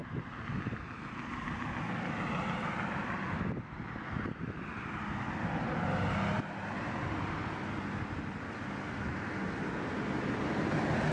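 Road traffic: vehicles driving past on a street, their engine and tyre noise swelling and fading, loudest near the end.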